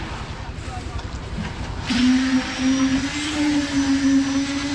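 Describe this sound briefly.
Concrete poker vibrator running with a steady hum as it compacts wet concrete in a roof slab.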